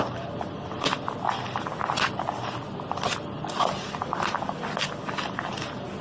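Metal spoon stirring a mix of chopped onion, capsicum, tomato and grated cheese in a bowl: faint, irregular clicks and scrapes as the spoon knocks against the bowl and moves through the vegetables.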